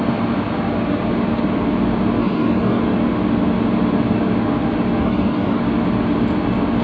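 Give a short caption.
Diesel locomotive engine running steadily under light load as the loco creeps along the track.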